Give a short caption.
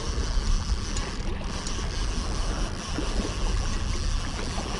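Steady rush of flowing river water.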